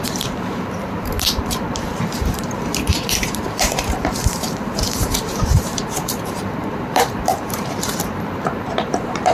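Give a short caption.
Product packaging handled and opened by hand.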